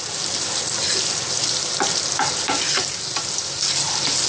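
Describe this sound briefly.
Garlic and green chillies sizzling in hot butter and oil in a frying pan, stirred with a wooden spatula that taps and scrapes against the pan.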